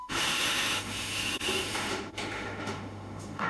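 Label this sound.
whipped cream can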